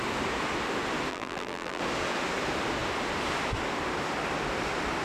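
Fast mountain river rushing over rocks and boulders, a steady, even rush of white water. A single brief low thump sounds a little past the middle.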